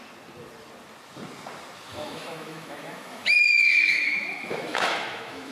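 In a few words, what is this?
whistle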